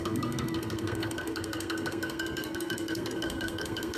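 Steel spoon stirring buttermilk fast in a glass mug, clinking against the glass several times a second with a light ringing tone. A steady low hum runs underneath.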